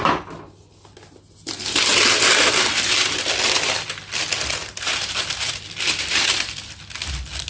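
Sheet of silicone-coated baking parchment crinkling as it is laid out and smoothed by hand. After a short sharp rustle at the start and a brief lull, a dense crinkling sets in about one and a half seconds in, loudest for a couple of seconds, then tails off into softer, intermittent rustles.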